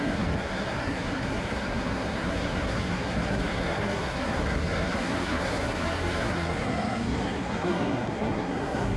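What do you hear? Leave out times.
Class 156 Sprinter diesel multiple unit with Cummins diesel engines running at a platform.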